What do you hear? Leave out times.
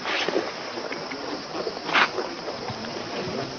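Steady high-pitched drone of insects.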